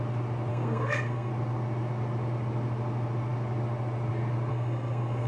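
Domestic cat giving a single short meow that rises quickly in pitch, about a second in, over a steady low hum.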